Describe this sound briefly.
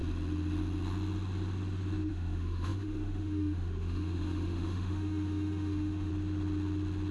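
John Deere 7530 Premium tractor's six-cylinder diesel engine running steadily under load, with a faint high whistle above it that wavers up and down in pitch.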